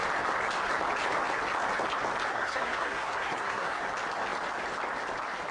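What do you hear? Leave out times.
Audience applauding steadily.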